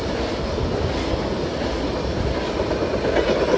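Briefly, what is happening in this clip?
Freight train of tank cars rolling past close by: a steady rumble of steel wheels on rail with occasional clacks.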